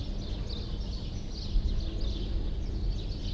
Hribarjevo nabrežje, Ljubljana, Slovenia - At the Ljubljanica river embankment
A few minutes spend along Ljubljanica river embankment listening to the almost silent Saturday morning under #Stayathome #OstaniDoma quarantine situation. It has been a very long time since one could enjoy this kind of soundscape in the city center.
Upravna Enota Ljubljana, Slovenija, 28 March 2020